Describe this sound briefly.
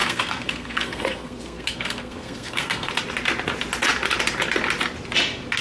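Plastic bag of fish-fry coating crinkling and rustling as it is opened and tipped into a plastic bowl: irregular crackling in bursts.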